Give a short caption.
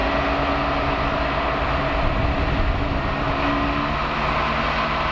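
Transport for Wales diesel multiple unit moving slowly through the station under power.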